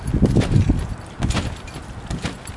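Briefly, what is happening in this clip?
A person bouncing on a wet trampoline.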